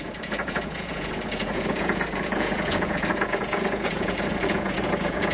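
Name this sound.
bus engine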